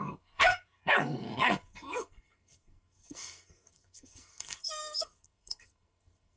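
German Shepherd puppy barking: a quick run of four short, sharp barks about half a second in, the first the loudest. Fainter sounds follow, then a brief high whine about four and a half seconds in.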